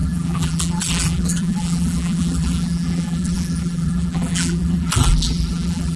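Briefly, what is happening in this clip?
Steady low hum inside a standing electric regional train's passenger car.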